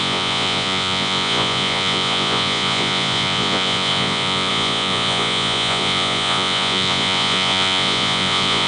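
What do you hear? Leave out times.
Large belt-driven sawmill band saw running with a steady high hiss while a slab of banyan wood is fed through it.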